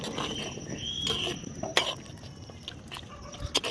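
Metal ladle stirring curry in a clay pot, giving a few sharp clinks and knocks against the pot's side. Short high chirps and a thin steady high tone sound in the background.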